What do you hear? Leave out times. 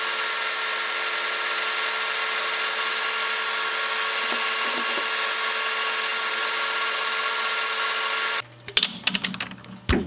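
Metal lathe running under power as a short metal part in the chuck is machined off with an insert tool.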